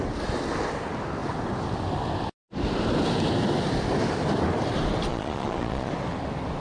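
Sea waves washing and wind buffeting the microphone, a steady rushing noise. The sound drops out completely for a moment about two seconds in.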